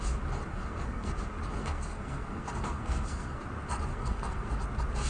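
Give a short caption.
Sharpie felt-tip marker writing on paper in a run of short, irregular strokes as symbols are drawn out.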